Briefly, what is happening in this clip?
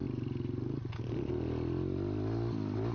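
Dirt bike engine running at low speed, its pitch rising and falling with the throttle as the bike picks its way up a rocky trail.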